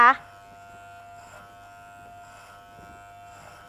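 Electric hair clippers buzzing steadily and faintly as they are run over a comb, cutting away the hair that sticks up through its teeth; the buzz stops near the end.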